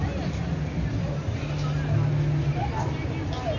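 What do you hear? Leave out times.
Street traffic: a bus engine running low and steady close by.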